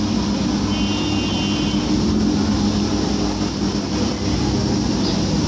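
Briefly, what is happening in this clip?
A steady low hum of background noise, like a small motor or fan, with no speech.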